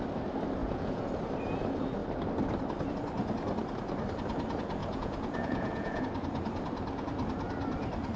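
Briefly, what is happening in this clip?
Steady running noise of a 7½-inch gauge live steam train moving along the track.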